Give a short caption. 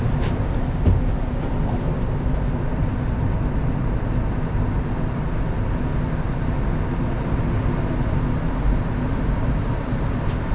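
Kanazawa Seaside Line rubber-tyred automated train running along its guideway: a steady low rumble of running noise.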